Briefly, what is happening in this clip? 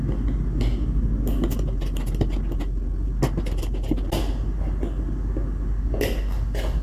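Scattered light metallic clicks and taps of an RTI Prophet 2 air rifle's parts being handled as a rod is turned and pulled out of the action to free the valve block.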